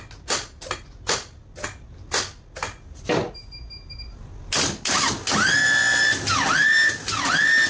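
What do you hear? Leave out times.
Truck starter motor on a test bench, run from battery cables.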